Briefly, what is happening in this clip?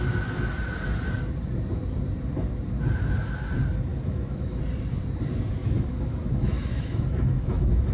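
Caltrain passenger train running on the rails, heard from inside the car: a steady low rumble with thin high wheel-squeal tones.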